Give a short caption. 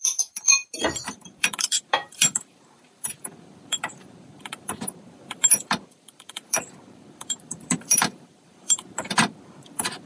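A metal spoon scraping and clinking against a ceramic dish and a glass bowl as cooked rice is scooped from one into the other. The clicks come irregularly and are short and sharp, with a few louder knocks along the way.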